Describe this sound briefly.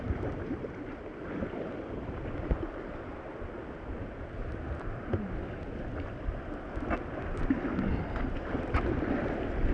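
White-water river rushing and splashing around a kayak, heard through a wet camera microphone buffeted by water and wind.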